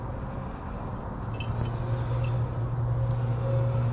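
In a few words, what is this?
rumble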